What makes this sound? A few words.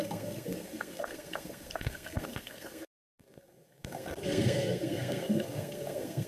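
scuba bubbles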